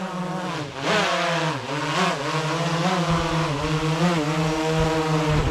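DJI Phantom quadcopter's propellers buzzing as it descends to land, the pitch wavering up and down as the motors adjust. About halfway through, a low rumble of air buffeting the microphone joins as the drone comes close.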